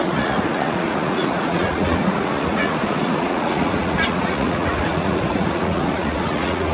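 Steady wash of distant surf with wind rumbling on the microphone.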